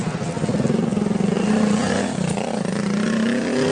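Small motorcycle engine running close by, its note climbing in pitch near the end.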